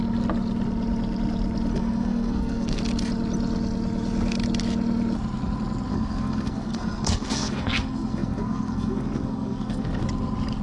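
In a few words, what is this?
outboard motor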